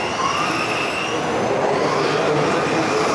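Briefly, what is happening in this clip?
Several electric RC touring cars racing together, their motors whining and gliding up and down in pitch as they accelerate and slow through the corners.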